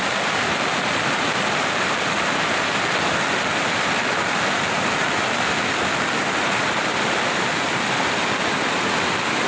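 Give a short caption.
Swollen, muddy flood water of an overflowing hill stream rushing across a dirt road: a steady, unbroken rush of water.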